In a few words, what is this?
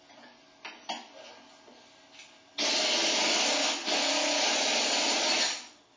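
impact wrench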